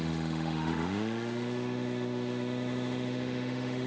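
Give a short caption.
Portable fire pump's engine running hard at high revs while it feeds water to the attack hoses.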